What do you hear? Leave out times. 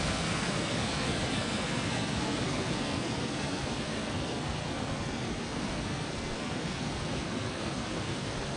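Waterfall and stream cascading over rocks.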